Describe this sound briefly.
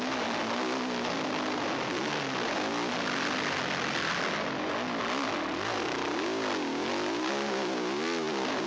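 Yamaha YZ450F four-stroke single-cylinder motocross engine under hard riding, heard close from a helmet camera. It revs up and down repeatedly as the throttle is opened and rolled off.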